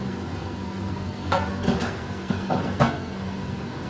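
Aluminium steamer lid being set onto the pot: four metallic clanks with a short ring, between about a second and a half and three seconds in, over a steady low hum.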